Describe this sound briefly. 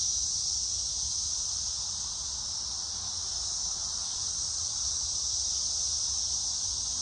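A dense chorus of Brood X periodical cicadas.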